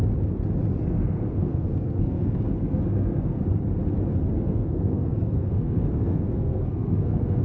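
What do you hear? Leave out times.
Steady low rumble inside an Airbus A321-200's cabin, from the engines and airframe as the airliner taxis on the ground.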